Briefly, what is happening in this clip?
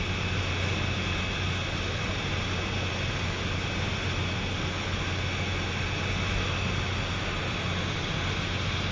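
De Havilland DHC-3 Otter's turboprop engine and propeller droning steadily in cruise, heard inside the cabin, with a low hum under a higher hiss.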